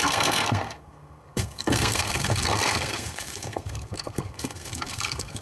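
Car side-window glass shattering under a blow: a loud crack that dies away over about a second. After a brief pause comes a long stretch of crackling and small clicks as the broken glass crumbles and is pushed through, fading out near the end.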